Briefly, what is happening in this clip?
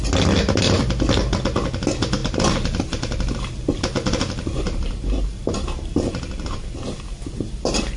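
Metal spatula scraping and clinking against a kadhai in irregular strokes while cashew and almond pieces are stirred as they fry in ghee.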